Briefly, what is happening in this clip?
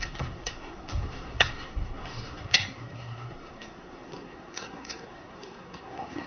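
A person chewing and crunching mouthfuls of Thai spicy pounded salad (som tam) with blanched shrimp and sator beans, with irregular sharp crunches and clicks.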